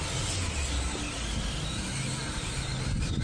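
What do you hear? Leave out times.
Small electric motor and gears of a 1/24-scale Losi Micro rock crawler whirring as it crawls along towing a trailer.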